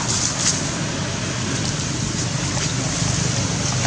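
Steady outdoor background rumble and hiss, with a few faint ticks.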